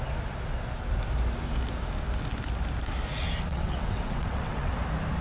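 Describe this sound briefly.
Knife cutting the pin bones out of a fish fillet on a wooden cutting board: a few sharp clicks and taps of the blade against the board, over a low rumble and a steady thin high whine.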